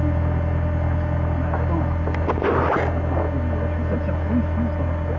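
Steady low hum with a few fainter even tones above it. About two and a half seconds in there is a short burst of rustling and clicks, and faint voices come and go.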